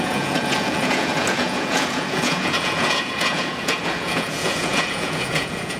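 A vintage tram with an open-sided trailer car running on street track: steel wheels rolling and clattering over the rails with irregular clicks, growing fainter in the last few seconds as it moves away.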